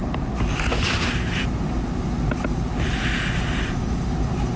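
Stylus tapping and scratching across a tablet's glass screen as a line is drawn: a few sharp ticks and two short scratchy strokes, about half a second in and again about two and a half seconds in, over a steady low background rumble.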